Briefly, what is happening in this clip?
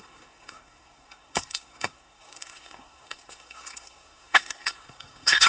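Metal spade digging into stony, gravelly ground.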